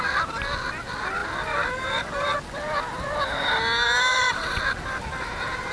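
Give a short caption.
A flock of brown laying hens calling close up: many overlapping drawn-out, wavering calls and clucks.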